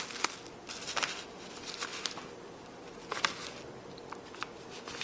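Scattered light crinkles and taps from a bag of milled flaxseed being handled and emptied into a blender jar.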